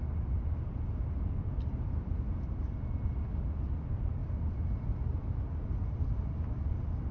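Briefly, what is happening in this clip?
Interior running noise of a Shinkansen Nozomi train in motion, heard from inside a passenger car: a steady low rumble.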